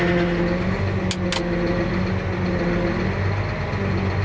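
Tractor engine running with its PTO-driven electric generator, a steady machine hum whose tones shift partway through. Two sharp clicks about one and a half seconds in.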